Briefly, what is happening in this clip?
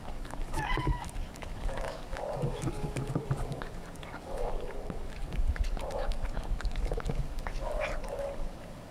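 Calico cat eating cooked fish flakes off a tray: many small wet clicks and smacks of chewing, biting and licking.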